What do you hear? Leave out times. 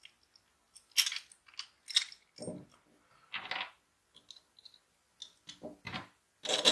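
Aluminium profile parts and small metal hardware (joint connector, nuts) handled and fitted together by hand on a table: irregular clicks, clinks and light knocks.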